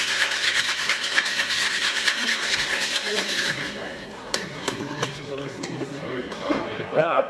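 Ice rattling hard and fast inside a cocktail shaker, shaken for about four seconds, then stopping. A few sharp clicks follow.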